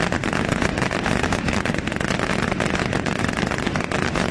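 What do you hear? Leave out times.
Aerial fireworks barrage: a dense, continuous run of shell bursts and crackling.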